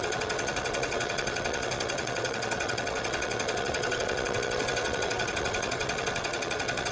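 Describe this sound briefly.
Cine film projector running: a steady, rapid mechanical clatter from its film-advance mechanism and motor, with a faint steady hum.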